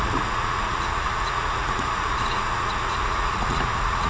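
Steady hiss of background noise on the recording, with a few faint ticks and no speech.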